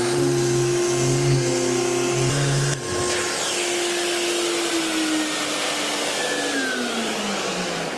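Electric sander with a vacuum dust extractor hooked to it, running steadily as it sands joint filler on plasterboard. About two and a half seconds in it is switched off, and the motor whine falls steadily in pitch as it spins down.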